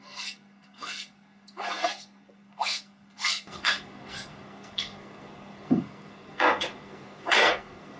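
Spatula scraping pudding custard through a metal sieve, about six rasping strokes less than a second apart, pressing out the last of the liquid. Then a few clicks and knocks of metal utensils, the loudest near the end.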